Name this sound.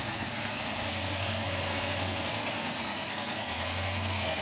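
car engine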